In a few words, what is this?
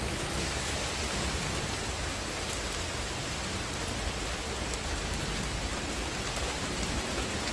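rain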